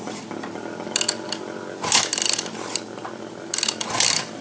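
Kickstarting a freshly rebuilt 2005 Yamaha YZ450F four-stroke single: several hard kicks, each a short clatter of the kick gear ratcheting and the engine turning over, without it catching yet. This is the first attempt to fire the rebuilt engine.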